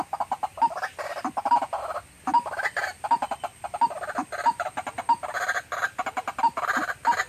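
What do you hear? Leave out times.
White-breasted waterhens calling.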